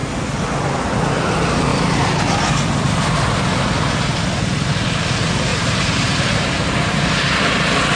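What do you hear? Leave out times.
Road traffic passing.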